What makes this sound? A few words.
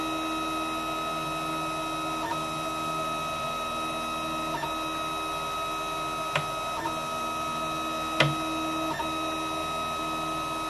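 3D printer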